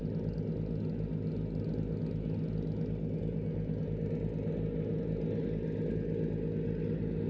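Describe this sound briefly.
A river cargo boat's diesel engine running steadily under way, heard on board: a loud, unchanging drone with a fast low throb.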